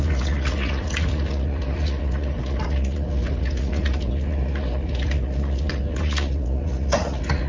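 Spatula stirring chunks of root vegetable through a thin soy sauce and brown sugar liquid in a stainless steel pan: soft wet squishes and light scrapes, over a steady low hum.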